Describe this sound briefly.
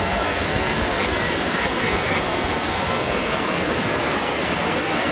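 Mountain stream rushing steadily.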